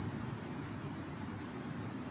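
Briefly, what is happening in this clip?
A steady, high-pitched chorus of insects, the loudest sound throughout.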